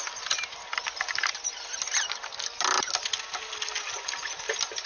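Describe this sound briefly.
Small clicks and taps of a screwdriver and wires working in a metal breaker panel.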